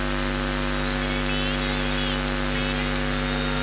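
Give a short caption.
Steady electrical mains hum, a low buzz with a stack of overtones that holds level throughout.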